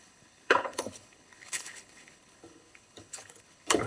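A few short metallic clicks and taps from a hand tool working the boot clamp on a driveshaft CV joint, the two sharpest a little under a second in and near the end.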